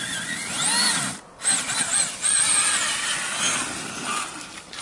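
Traxxas Summit 1/10 RC monster truck's electric motor and drivetrain whining, the pitch rising and falling with the throttle. The sound cuts out briefly about a second in.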